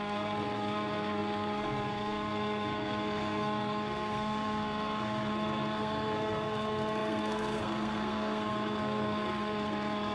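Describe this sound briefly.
Big Stick 60 RC airplane's engine and propeller running at a steady throttle, a constant drone that holds the same pitch and level throughout, heard close up from the onboard microphone.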